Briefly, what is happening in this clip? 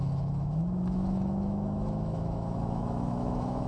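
Racing car's engine heard from inside the cabin, working hard and holding a steady note.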